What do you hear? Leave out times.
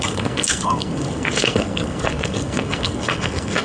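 Close-miked chewing and wet mouth sounds of someone eating, with many sharp, irregular smacks and clicks.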